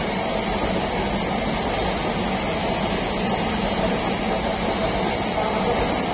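Container freight train's wagons rolling past close by: a steady, loud rumble of wheels on the rails.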